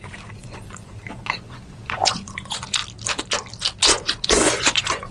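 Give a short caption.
Close-miked eating sounds from spicy braised octopus, chicken and crisp whole-leaf kimchi.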